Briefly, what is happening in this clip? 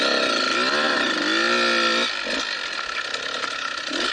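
Motocross dirt bike engine heard from the bike as it is ridden off-road, the revs rising and falling over and over with throttle and gear changes.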